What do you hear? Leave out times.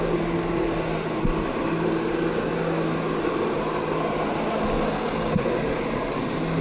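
Personal watercraft engine running steadily to drive a flyboard through its hose, over the rush of churning water.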